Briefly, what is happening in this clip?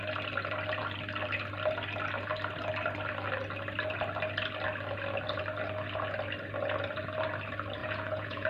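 Thin stream of water from a small tabletop waterfall falling into a glass fish tank: a steady trickle and splash.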